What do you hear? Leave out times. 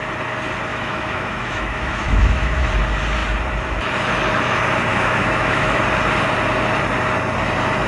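Gas torch flame hissing steadily on a ceramic melting dish while gold and silver are melted together, with a thin steady whistle in the sound.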